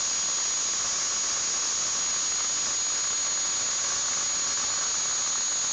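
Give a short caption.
Electric angle grinder running continuously at constant speed, giving a loud, steady high-pitched whine over a hiss.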